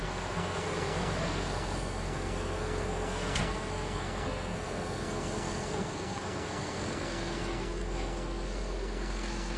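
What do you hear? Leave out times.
Tractor engine idling steadily, with a steady whine over it.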